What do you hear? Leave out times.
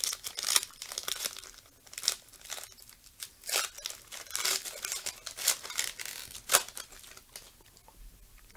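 Trading-card pack wrapper being torn open by hand: a run of crinkling, ripping crackles.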